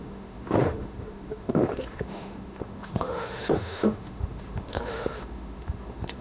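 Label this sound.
gulping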